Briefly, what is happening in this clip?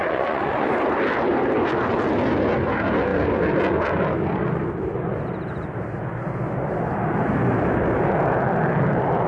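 Loud, continuous jet noise from a JASDF F-15J fighter's twin turbofan engines in afterburner as it manoeuvres.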